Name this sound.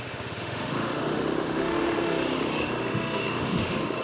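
motorcycle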